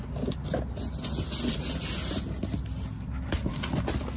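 Rummaging noise: rustling and scattered light clicks as clothing and small items are moved about in a black plastic trash bag, with a sweater sleeve brushing over the microphone. A sharper click comes about three and a half seconds in. Under it all is a steady low background hum.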